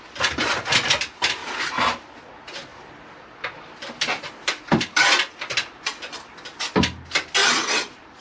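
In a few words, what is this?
trowel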